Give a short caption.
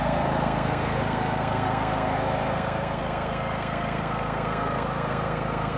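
Ride-on lawn tractor running while mowing grass.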